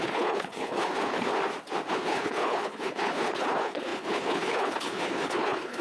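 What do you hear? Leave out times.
Hailstones clattering and crackling on a taut trampoline mat as a person bounces on it. The ice rattles up in a dense spray of clicks that swells with each bounce.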